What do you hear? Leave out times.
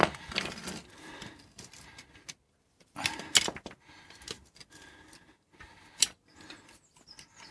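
Trolley jack being placed and worked under the Land Rover Defender's front axle: an irregular run of metallic clicks and clatter from the jack and its handle.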